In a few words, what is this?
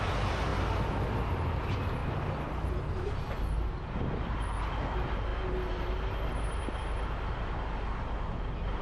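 truck engine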